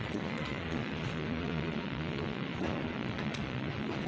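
A few faint clicks of a Phillips screwdriver turning the brush-holder screw into a sewing machine motor, over a steady background hiss.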